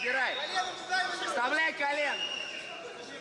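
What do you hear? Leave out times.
Men shouting cageside over a steady crowd din, several voices overlapping.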